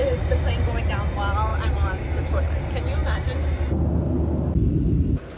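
Steady low drone of a jet airliner's cabin, heard from inside the lavatory, with a woman talking over it. About four seconds in there is a spell of heavier rushing noise, and then the drone cuts off abruptly.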